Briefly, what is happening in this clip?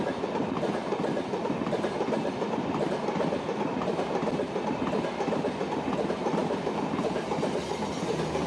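LHB passenger coaches of an express train rolling past behind a WAP7 electric locomotive, the wheels clattering over the rails.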